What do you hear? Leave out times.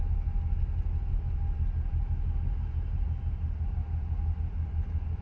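Deep, steady engine rumble of a large container ship and its attending tug moving slowly through the harbour.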